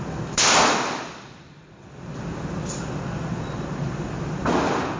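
A 12-gauge shotgun shot fired with buckshot: one very loud bang about half a second in, echoing off the indoor range and dying away over about a second. A second, softer bang comes near the end.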